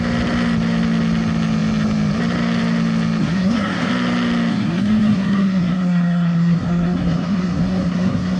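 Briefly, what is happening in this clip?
Aprilia sport bike's engine running hard under the onboard camera, with steady wind rush.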